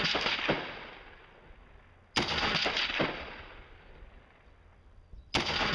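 Three rifle shots fired at a slow, deliberate pace about two and a half to three seconds apart. Each sharp crack is followed by about a second of rolling sound that fades away.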